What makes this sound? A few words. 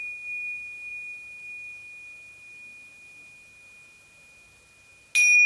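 tingsha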